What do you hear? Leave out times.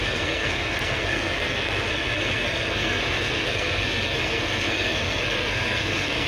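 TEP70BS diesel-electric locomotive approaching with a passenger train.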